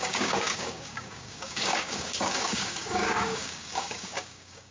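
Twigs and branches snapping and leaves rustling as an African elephant pushes through dense bush. It is a series of sharp cracks, the loudest about two seconds in.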